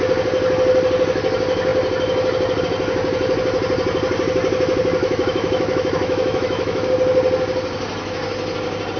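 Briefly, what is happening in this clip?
An engine running steadily at idle, a constant hum with a held tone.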